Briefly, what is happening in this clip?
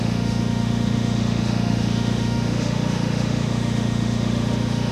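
An engine idling with a steady low hum that does not change.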